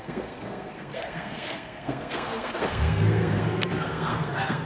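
A motor vehicle's engine starts about halfway through and then runs steadily with a low hum.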